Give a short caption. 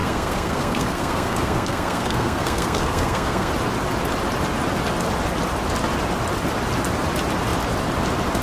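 Steady rain on a window pane: an even hiss of falling rain with many small, sharp ticks of single drops striking the glass.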